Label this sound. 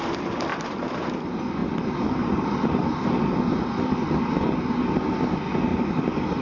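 forge fire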